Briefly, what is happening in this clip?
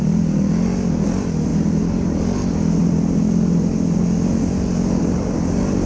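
Dirt bike engine running while riding along a sandy trail, heard from the rider's helmet. Its pitch steps up and down a few times with throttle and gear changes.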